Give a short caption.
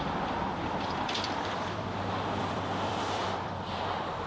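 A diesel-electric freight locomotive's engine runs at low power.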